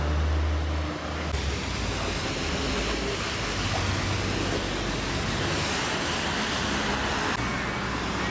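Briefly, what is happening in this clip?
Street traffic: vehicle engines running and passing, with a low engine hum under steady road noise that shifts abruptly a few times.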